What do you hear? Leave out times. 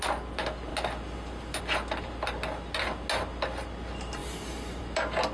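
Scattered light clicks and taps as a drill bit is fitted into the chuck of a small milling machine.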